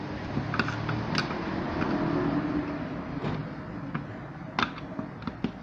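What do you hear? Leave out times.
Screws being taken out of the plastic housing of a steam ironing station.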